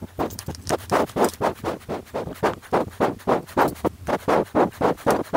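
Nylon zip tie being pulled tight through its ratcheting lock, a fast, even series of short rasps, about five a second, as it straps a linear bearing to the Y-carriage.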